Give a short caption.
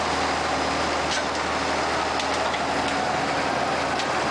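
Caterpillar 977K crawler loader's diesel engine running steadily as the machine drives along on its steel tracks.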